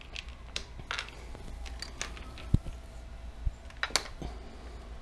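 Scattered light clicks and taps of small plastic parts and wire being handled on a Lego baseplate, with one sharper click a little before the middle.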